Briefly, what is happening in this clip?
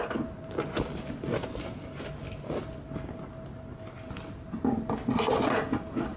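Paper inserts, cards and a booklet being handled and slid back into the compartments of a cardboard box: rustling and light knocks.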